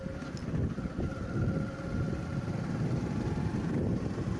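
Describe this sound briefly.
Steady rumble of a vehicle riding along the road, engine and road noise mixed with wind, with faint held tones coming and going.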